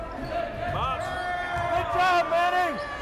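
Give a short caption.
A basketball being dribbled on a gym's hardwood floor, with voices calling out over it and the echo of a large hall.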